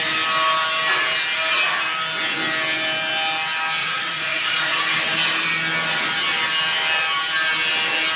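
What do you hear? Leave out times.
Angle grinder cutting and grinding steel angle bar, a steady abrasive grinding with a motor whine whose pitch shifts as the disc is pressed into the metal.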